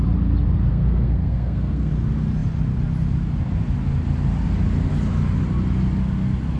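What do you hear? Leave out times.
Road traffic.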